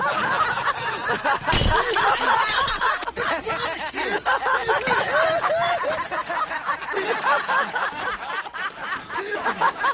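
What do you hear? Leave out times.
Men laughing and snickering, several voices overlapping the whole time.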